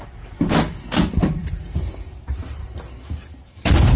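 A few knocks and bumps inside a passenger railway carriage, then a door slamming shut heavily about three and a half seconds in.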